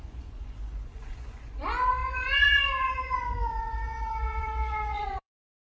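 A cat gives one long, drawn-out meow about one and a half seconds in. It rises sharply in pitch and then slowly falls for about three and a half seconds, then cuts off suddenly.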